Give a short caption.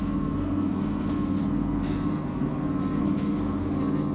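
Steady hum of a trolleybus heard from inside the cabin, made of several held low tones, with scattered light clicks.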